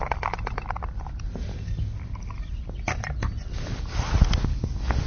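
Canned sweet corn kernels tipped out of a tin can into a small bowl: a quick run of small clicks and taps for the first second or so. Scattered clicks and two short rustles of hands and clothing handling the tin and bowl follow.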